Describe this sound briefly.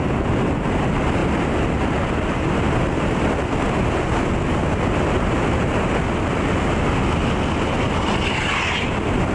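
Motorcycle riding at road speed: its engine and the wind blend into a steady rush.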